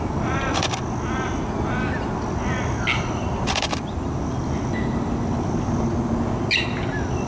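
Canon EOS R7 camera shutter firing three short bursts of rapid clicks, a few seconds apart, over faint chirping of small birds.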